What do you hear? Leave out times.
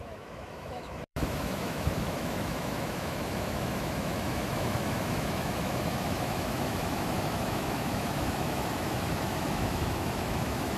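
Steady rushing of a rain-swollen river's rapids, a loud even roar of water with no distinct strokes.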